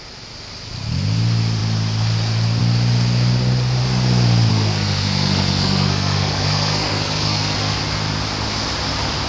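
A motor vehicle's engine starts up about half a second in and runs with a steady low hum, dropping slightly in pitch about halfway, over a constant hiss of traffic and road noise.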